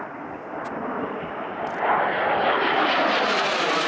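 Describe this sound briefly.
Jet aircraft flying past overhead.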